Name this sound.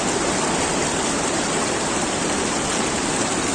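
stream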